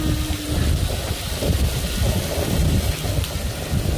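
Wind buffeting the microphone over a steady hiss of pork belly and king oyster mushrooms starting to sizzle in a grill pan on a portable gas stove. A single sharp click comes about three and a half seconds in.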